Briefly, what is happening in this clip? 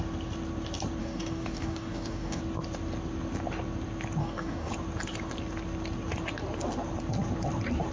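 A small dog chewing a soft dental chew: irregular small clicks and smacks of teeth working the chew, over a steady low room hum.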